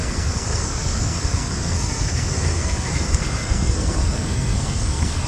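Wind buffeting the microphone while riding a bicycle along a paved road: a steady, uneven low rumble with tyre noise, and a steady high hiss over it.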